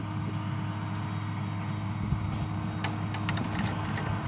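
Diesel engine of a long-reach excavator running steadily with a low hum. From about three seconds in, sharp cracks begin as the concrete silos it is pulling on creak under the strain.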